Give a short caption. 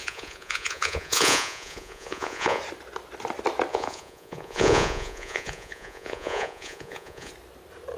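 Cardboard box and plastic Einhell 18 V cordless-tool battery packs being handled and set down on a workbench: a string of separate knocks and rustles.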